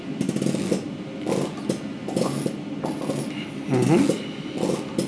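Irregular small metallic clicks and rattles from the valve gear and cams of a model four-cylinder vacuum (flame-licker) engine, worked by hand while the engine is not running. A louder cluster of clatter comes about two-thirds of the way through.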